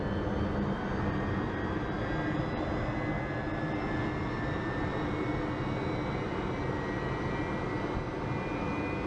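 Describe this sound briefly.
The Viper 535 turbojet of a BAC Strikemaster starting and spooling up, heard from the cockpit: a whine that climbs slowly and steadily in pitch over a dense rumble.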